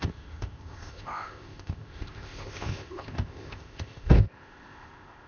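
Nissan sedan door being opened by its handle, with clicks and knocks as someone climbs into the driver's seat, then the door shut with a heavy thump just before four and a half seconds in.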